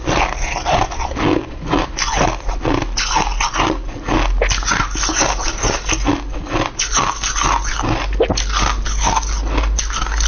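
Biting and crunching through hard, brittle blue crystal-like chunks: a continuous run of crisp crunches, several a second, as each piece is bitten and chewed.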